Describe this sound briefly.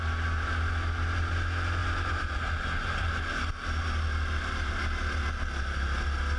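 Go-kart engine heard from on board, running hard and continuously around the track, its high buzz easing and rising slightly in pitch through the corners. A deep steady rumble sits underneath throughout.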